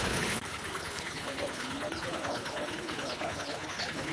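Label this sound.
traffic and voices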